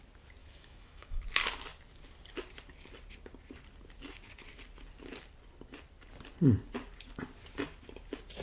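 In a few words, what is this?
paper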